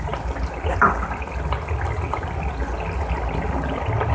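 Chicken and vegetable sauce simmering in a wok, a faint bubbling and crackling, with one sharp click about a second in.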